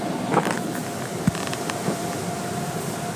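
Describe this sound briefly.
Automatic car wash machinery running, heard from inside a car.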